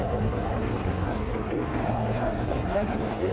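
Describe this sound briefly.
Ferry's engine running with a steady low rumble, with people's voices talking over it through most of the clip.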